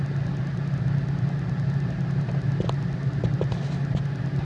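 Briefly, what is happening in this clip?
A steady low mechanical hum with a few faint scattered clicks.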